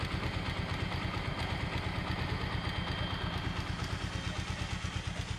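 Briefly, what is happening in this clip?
Suzuki Raider 150 Fi's single-cylinder, liquid-cooled engine idling steadily with an even, fast pulse, hot enough that its electric radiator fan has been switched on.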